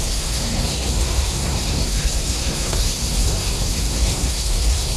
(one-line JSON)
{"title": "Wugu Dist., New Taipei City, Taiwan - In the bike lane", "date": "2012-07-06 18:17:00", "description": "In the bike lane, Cicada sounds, Bicycle\nZoom H4n+ Rode NT4", "latitude": "25.11", "longitude": "121.46", "timezone": "Asia/Taipei"}